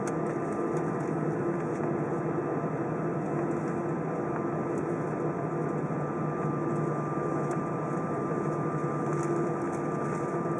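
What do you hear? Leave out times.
Airbus A320 jet engines running at taxi power, heard inside the cabin over the wing.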